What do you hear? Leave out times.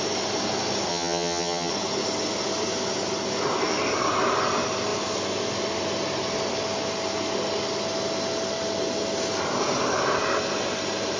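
Spray-extraction carpet cleaner's suction motor running steadily with a constant whine.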